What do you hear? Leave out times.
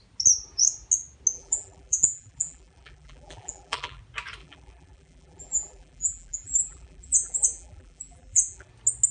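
A hand tap cutting threads dry, with no cutting fluid, squeaking as the tap wrench is turned.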